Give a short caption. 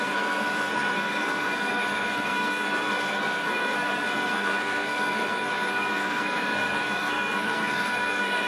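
Manual metal lathe running steadily under power with a constant high-pitched whine while a turning tool takes a light tidy-up cut on a threaded spindle.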